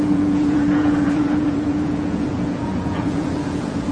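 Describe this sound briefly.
Plywood-making machinery running in the factory: a steady mechanical drone with one constant humming pitch held throughout.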